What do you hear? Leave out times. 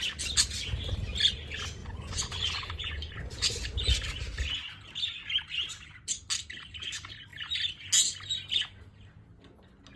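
A group of budgerigars chattering continuously with quick chirps and squawks.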